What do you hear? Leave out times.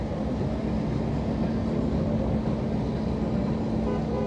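Tow truck engine running steadily with a constant hum as its winch pulls a flooded pickup truck up the boat ramp.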